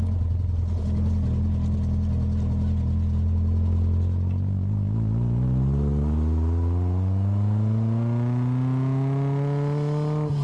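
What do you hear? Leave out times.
1972 Triumph Spitfire's four-cylinder engine heard right at the twin tailpipes of its Monza sports exhaust, cruising at a steady note.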